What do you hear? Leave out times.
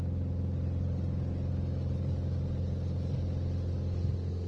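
Navion's single piston engine and propeller running at takeoff power, heard from inside the cockpit.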